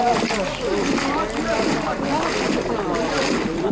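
Several voices talking over one another across the water, unintelligible market chatter from the boats, with a few short knocks and light splashes from wooden paddles.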